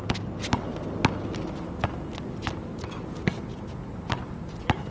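A basketball bouncing on an outdoor asphalt court, with the players' sneakers stepping on it: a string of sharp, irregularly spaced thuds.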